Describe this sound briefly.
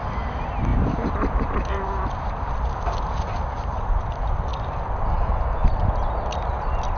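Dogs moving about on grass.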